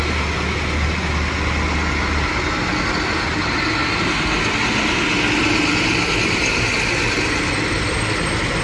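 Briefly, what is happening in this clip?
A line of farm tractors, a green John Deere 7530 among them, driving slowly past one after another with their diesel engines running.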